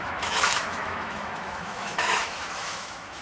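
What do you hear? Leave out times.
Broom sweeping a patio: a few short, scratchy strokes of the bristles across the paving.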